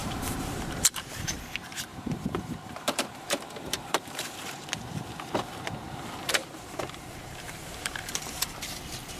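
Handling noise inside a car: a low car rumble drops off suddenly about a second in, followed by scattered clicks, knocks and rustles as the camera is moved about.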